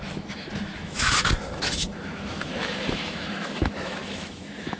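A hiker climbing a steep, rocky trail through mountain pines: panting breath and footsteps, with two short, loud hissing bursts about one and a half seconds in and a low knock about three and a half seconds in.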